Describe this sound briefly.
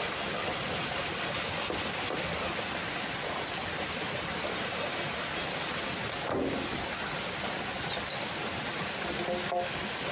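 Small waterfall and stream running steadily. A few sharp knocks come early.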